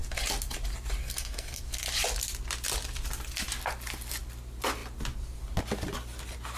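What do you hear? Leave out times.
Foil and plastic trading-card packaging being handled and torn open, with irregular crinkling and sharp crackles over a steady low hum.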